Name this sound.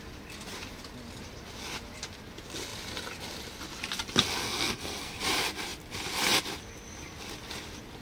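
sack rustling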